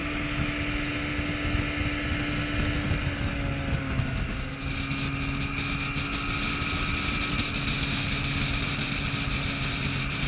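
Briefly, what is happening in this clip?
Antique two-stroke outboard motors running steadily at speed, over a constant rush of water and wind.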